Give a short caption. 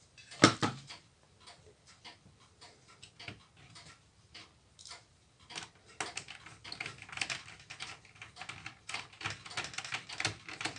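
Small irregular clicks and rattles of hands handling the plastic and metal parts of an opened Shivaki VCR's tape mechanism.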